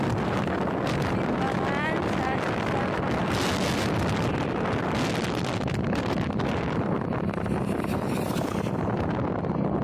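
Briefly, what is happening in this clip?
Vehicle engine running steadily while travelling along a road, with wind buffeting the microphone.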